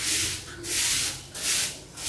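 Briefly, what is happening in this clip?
Soft grass broom (walis tambo) sweeping a tiled floor.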